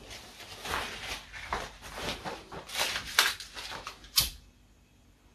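Irregular rustling and scraping handling noises, ending in one sharp click at about four seconds in.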